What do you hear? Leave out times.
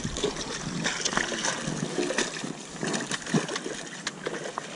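Water splashing beside a wooden dugout canoe as a fish hooked on a handline thrashes at the surface.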